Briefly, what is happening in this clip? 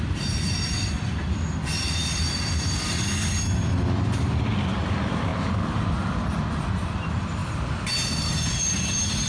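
Double-stack intermodal freight cars rolling past with a steady rumble of wheels on rail.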